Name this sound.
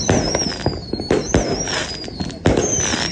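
fireworks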